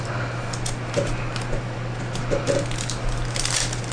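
Foil trading-card pack wrapper handled and torn open: scattered light clicks and rustles, then crinkling that builds near the end. A steady low electrical hum runs underneath.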